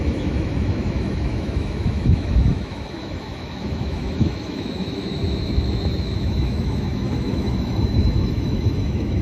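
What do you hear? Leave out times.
A Transport for Wales diesel multiple unit running through the station: a steady rumble of engines and wheels on the track.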